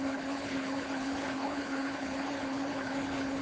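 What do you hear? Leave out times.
Electric blender motor running at a steady high pitch as it blends fruit into a smoothie.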